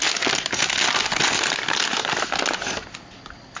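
Paper gift bag and clear plastic wrapping crinkling and rustling as they are unwrapped and opened by hand, stopping about three seconds in.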